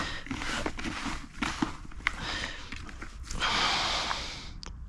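Hands scrunching and squeezing damp bread and bran groundbait in a plastic bucket, a run of rustling, squelching handfuls with small clicks from the bucket. About four seconds in a longer rush of noise as the bucket is dipped at the pond's edge to wet the mix.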